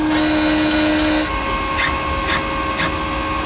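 Wire-feed motor of a Vevor MIG-200D3 welder running while the wire-feed switch is held, drawing flux-core wire off the spool and out through the MIG torch, over the steady sound of the machine's cooling fan, which is a little loud. The tone changes about a second in, and a few light clicks follow.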